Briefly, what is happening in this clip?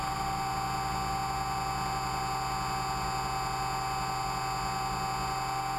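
Align T-Rex 550E electric RC helicopter heard from its onboard camera: the brushless motor and rotor keep up a steady high whine made of several tones.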